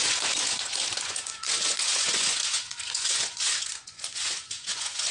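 Small clear plastic bags of round diamond-painting drills crinkling as they are handled, in quick irregular crackles.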